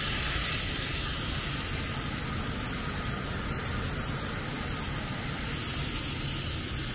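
Refrigerant hissing steadily out of the loosened fitting on the piston (metering device) housing of an air-conditioning coil, as the small pressure left in the system vents to atmosphere. The hiss starts suddenly and stays even.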